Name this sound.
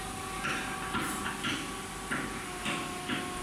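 reach truck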